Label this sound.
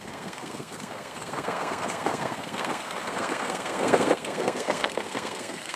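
wind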